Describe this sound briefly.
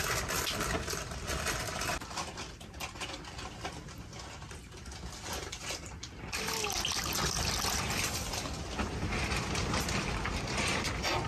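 Hands sloshing and scooping in a pot of buttermilk, lifting out lumps of butter and dropping them into a bowl of water, with small splashes and drips.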